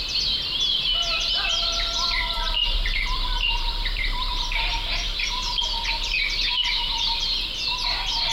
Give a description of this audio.
In the morning, Bird calls, Crowing sounds, at the Hostel